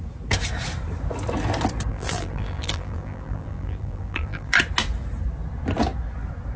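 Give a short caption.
Skincare bottle handled: light rustling and small taps.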